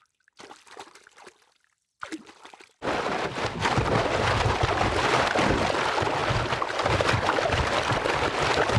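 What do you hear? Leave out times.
Water sounds.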